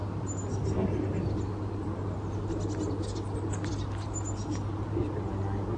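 Lakeside outdoor ambience: small birds chirping now and then over a steady low hum.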